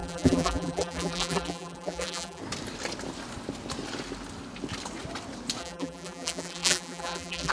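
A mussel-detection dog searching around a trailered boat: irregular soft clicks and scuffs of its paws and claws on pavement, mixed with sniffing.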